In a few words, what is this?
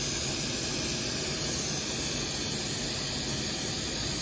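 aerosol spray can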